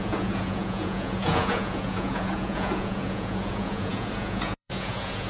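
Food sizzling on a large round Mongolian-barbecue flat-top grill, with a metal spatula scraping and clacking against the steel, over a steady low hum. The sound breaks off for an instant about four and a half seconds in.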